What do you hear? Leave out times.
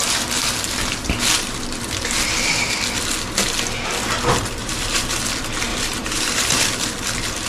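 Steady sizzling hiss from a pan heating on the stove, with scattered knocks and clicks and plastic bag rustling.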